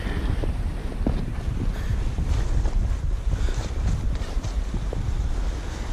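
Wind buffeting an action-camera microphone, a steady low rumble with a few faint knocks.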